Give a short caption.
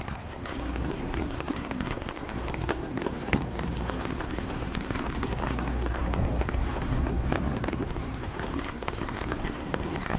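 Steady rain falling, with many individual raindrops ticking through the hiss.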